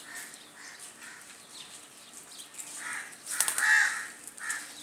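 Harsh bird calls repeating about twice a second, crow-like caws, growing louder about three seconds in, with a brief sharp rustle or clatter among the loft birds partway through.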